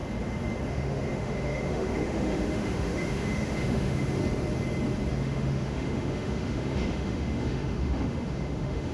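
Taiwan Railways electric locomotive E234 passing close by, with a steady low hum and the rumble of wheels on rail. It is followed by empty ballast hopper wagons rolling past.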